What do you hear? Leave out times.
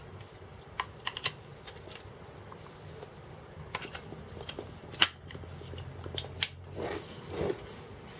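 AA batteries being fitted into the plastic battery compartment of a Garrett ACE 250 metal detector's control box: irregular clicks and knocks of batteries and plastic being handled.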